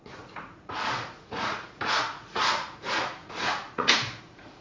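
Rhythmic rubbing strokes, about two a second, seven main strokes after a couple of fainter ones, as of hands or dough working against a surface during pastry-making.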